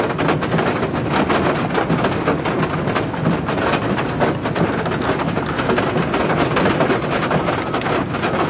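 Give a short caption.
Steady heavy rain: a dense, even hiss of drops pattering on a surface.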